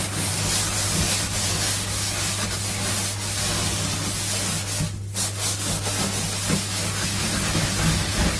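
Steady scrubbing: a pad or cloth rubbed hard back and forth over a kitchen surface, pausing briefly about four and a half seconds in, over a steady low hum.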